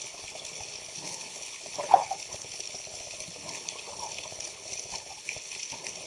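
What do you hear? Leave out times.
Underwater sound picked up by a camera in its housing: a steady hiss, with a few sharp knocks and several short bursts of bubbling, moving water from a freediver working near the surface.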